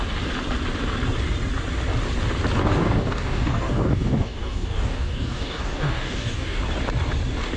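Wind rushing over an action camera's microphone, mixed with the tyre noise and rattling of an Ibis Ripmo full-suspension mountain bike riding fast down a dirt trail. The rattling is densest about two and a half to three and a half seconds in, and the noise eases slightly about four seconds in.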